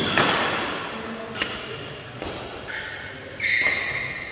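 Badminton rally: sharp racket strikes on the shuttlecock, each about a second or so apart, with short high squeaks of shoes on the court mat, ringing in a large hall.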